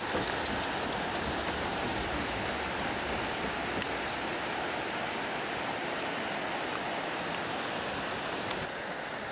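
Steady rushing of a mountain creek under the footbridge. Over roughly the first half comes a light, irregular clatter of climbing gear and quick footfalls as the climbers run off.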